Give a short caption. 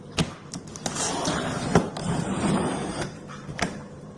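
Cardboard box being opened and handled: irregular scraping, rustling and knocking of the cardboard flaps and packaging.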